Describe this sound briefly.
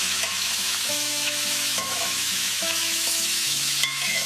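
Squid pieces in spiced oil sizzling in a black iron kadai while a metal spatula stirs and scrapes them.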